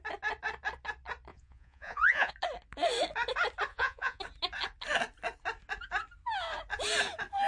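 A person laughing hard in rapid, breathless bursts of short pulses, with a brief pause and then a short rising squeal about two seconds in.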